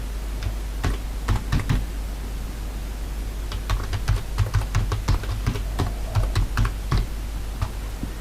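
Typing on a computer keyboard: a few scattered keystrokes, then a quick run of keystrokes in the middle, faint and close.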